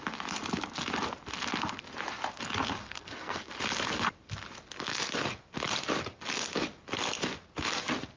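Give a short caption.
Hands kneading and stretching a large glossy slime, the slime crackling and popping with trapped air as it is squeezed and pulled.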